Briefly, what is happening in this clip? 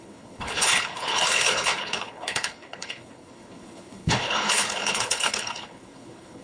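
Balls of a four-bit Rule 110 marble computer rolling through its machined aluminium tracks and clacking against the flippers and links.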